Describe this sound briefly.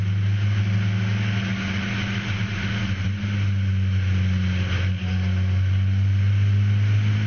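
Race car engine running hard at track speed, heard from a camera mounted on the car, over a steady rush of wind and tyre noise. The engine note holds mostly steady, dipping and climbing back a few times as the car lifts off or changes gear.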